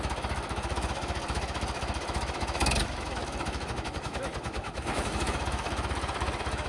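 David Brown 995 tractor's diesel engine idling with a fast, even knocking beat, with one brief louder thump about three seconds in.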